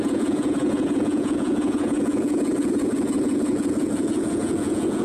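Carbureted V8 engine idling steadily and evenly, purring like a kitten.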